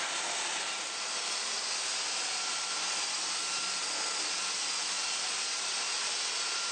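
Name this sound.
vacuum cleaner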